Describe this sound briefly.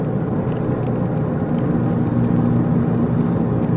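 Car driving steadily on an open road: a constant drone of engine and tyre noise with a few held low tones.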